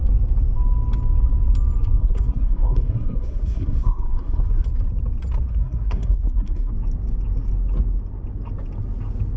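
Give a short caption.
Car driving on a wet road, heard from inside the cabin: a steady low rumble of tyres and engine, with scattered small clicks and rattles.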